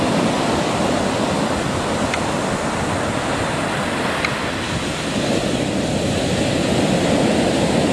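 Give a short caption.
Ocean surf breaking on a sandy beach.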